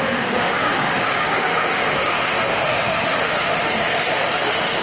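O-gauge three-rail model trains running on the layout, a steam locomotive and then passenger cars passing close by, making a steady rolling noise of wheels on track and motors.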